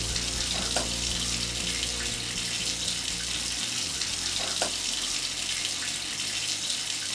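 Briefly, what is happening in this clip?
A thin stream of water from a small tube pouring steadily onto a toy tractor and splashing into a shallow tray of water.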